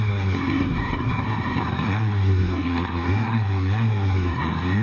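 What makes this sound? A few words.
ATV engine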